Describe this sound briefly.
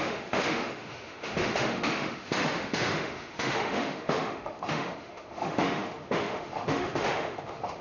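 Heavy hailstorm: large hailstones pelting the ground in a dense, continuous hiss of falling ice, with frequent loud thuds of single stones striking.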